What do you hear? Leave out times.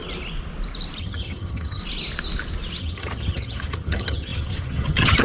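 Birds chirping faintly over quiet river ambience.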